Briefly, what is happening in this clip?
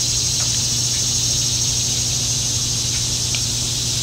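Cicada and night-insect chorus added as a sound track: a steady high-pitched trilling over a low steady hum, with a few faint ticks.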